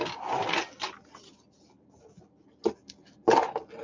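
Handling of a metal-chain costume necklace and a cardboard jewelry card: a rustling scrape through about the first second, a sharp click near three seconds in, and another short rustle just before the end.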